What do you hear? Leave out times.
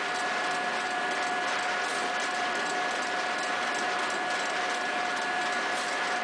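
Electric-driven pellet mill running under load: a loud, steady mechanical din from the motor, gearbox and die, with a constant high whine on top. It carries the hiss and patter of pellets pouring out of the discharge chute.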